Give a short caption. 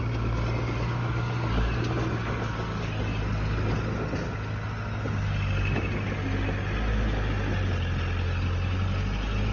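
Small Komatsu crawler bulldozer's diesel engine running under load as it pushes stone fill, its pitch shifting up and down as the load changes.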